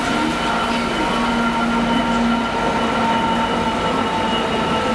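Class 66 diesel locomotive (EMD two-stroke V12) hauling a steel-coil freight train past at close range: a steady, loud rumble of engine and wheels on the rails, with a few thin steady whining tones over it.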